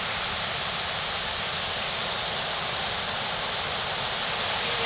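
Steady, even rush of fast-flowing water from a river or stream.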